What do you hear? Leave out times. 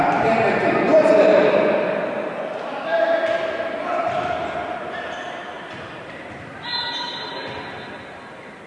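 Indoor volleyball rally: the ball is served, struck and hits the floor, with players and spectators shouting, all echoing in a large sports hall.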